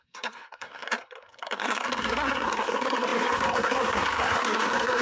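A metal chain streaming out of a bucket in a continuous dense rattle, drawn up over the rim by its own momentum in a chain-fountain demonstration. A few light clinks come first, and the rattle starts about one and a half seconds in.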